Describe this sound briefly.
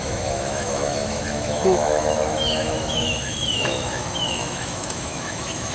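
Steady, high-pitched buzzing of insects in the brush.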